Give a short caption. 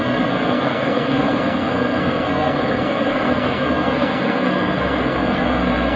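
Handheld butane flame-gun torch on a gas cartridge burning with a steady hiss while brazing a filter onto copper refrigeration pipe.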